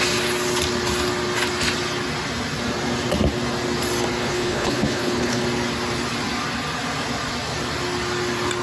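Ten-gallon Shop-Vac wet/dry vacuum running steadily, a hum with a steady low tone over the rush of air, with a few brief clicks.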